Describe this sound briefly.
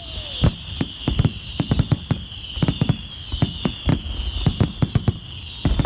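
Fireworks finale barrage.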